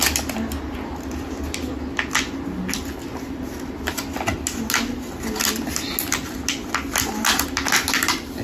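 Hands handling a small plastic toy and its packaging: irregular clicks and crinkles, thickest near the end.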